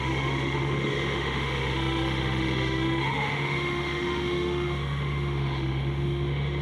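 Komatsu PC45MR mini excavator's diesel engine running steadily under working load as the hydraulics swing the arm, dump a bucket of soil and lower the bucket back into the trench.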